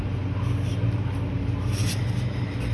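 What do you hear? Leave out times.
Coloured pencil scratching across watercolour paper in continual strokes, over a steady low hum.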